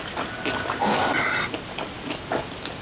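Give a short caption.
Mukbang eating sounds: a person biting and chewing spicy instant noodles and a crisp fried dumpling. Short sharp crunches and smacks come at uneven intervals between quieter chewing.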